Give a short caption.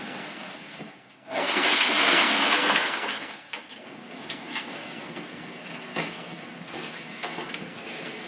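Motel ice machine dispensing ice into a plastic bucket.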